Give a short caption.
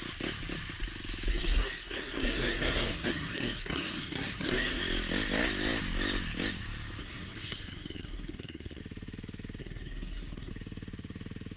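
Honda CRF four-stroke dirt bike engine being ridden, its revs rising and falling with rattles and clatter from the bike over rough ground.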